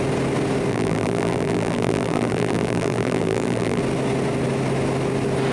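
Quest Kodiak 100's turboprop engine and propeller droning steadily at an unchanging pitch during the landing touchdown and rollout on a grass strip.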